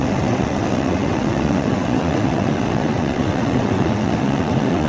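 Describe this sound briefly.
Muddy floodwater rushing down a concrete-lined wadi channel in spate after thunderstorms, a steady wash of water noise.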